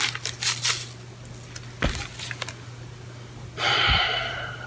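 Paper fast-food wrapper crinkling in hands for about a second, a single sharp click about two seconds in, then a soft breathy exhale lasting about a second near the end.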